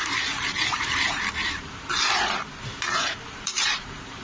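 A spatula stirring cornflour-thickened soup in a pan: repeated wet swishing strokes, with a couple of sharp clicks of the spatula against the pan near the end.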